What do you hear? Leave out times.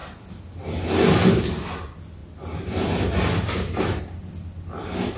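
Irregular handling noises: things being moved and knocked about.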